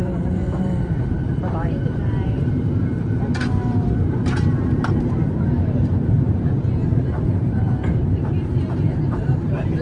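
Boeing 737 MAX 8 cabin at the gate: a steady low rumble of cabin air, with faint passenger chatter and a few sharp clicks about three and a half to four and a half seconds in.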